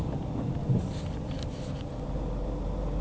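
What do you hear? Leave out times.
Heavy diesel engine of a four-axle Empl wrecker truck running under way, heard from inside its cab.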